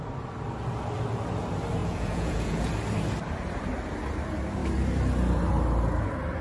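A motor vehicle passing on the road, its engine and tyre noise building to a peak about four and a half to five and a half seconds in and then fading.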